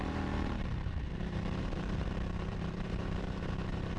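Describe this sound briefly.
1978 Ducati 900's air-cooled V-twin engine pulling through the gears under acceleration.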